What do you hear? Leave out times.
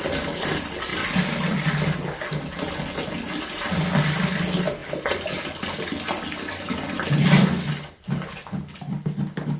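Apple juice pouring from two cartons and splashing into a stainless steel fermenter.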